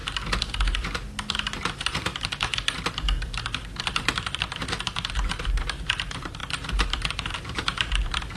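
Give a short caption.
Typing on an NKEY R1S mechanical keyboard fitted with Otemu red linear switches: a dense, continuous stream of keystroke clicks with a few brief pauses. The keys sound quiet, with no rattle from the long keys.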